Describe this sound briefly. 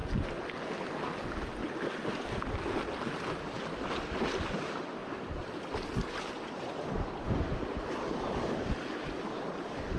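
River whitewater rushing, with wind buffeting the microphone in low thumps.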